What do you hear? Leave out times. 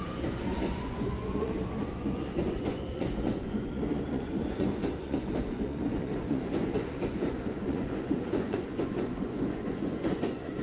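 New York City subway train pulling out of the station.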